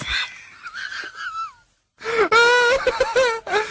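A man in a helpless fit of laughter: a sharp gasp, faint whimpering, then after a brief pause a long, loud, high-pitched wailing laugh.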